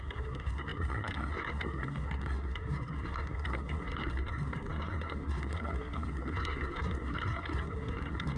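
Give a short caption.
Bicycle riding along a road, picked up by an action camera in its case on the handlebars.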